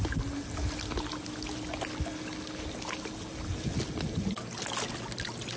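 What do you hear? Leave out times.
Wind buffeting the microphone over small waves on open lake water.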